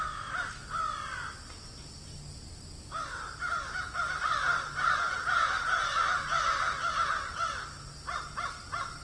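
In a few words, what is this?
animal call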